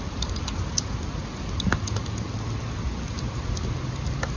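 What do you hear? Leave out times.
Wood bonfire burned down to glowing embers and small flames, crackling faintly with a few sharp, scattered pops.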